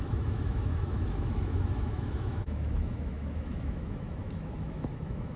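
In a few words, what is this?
car interior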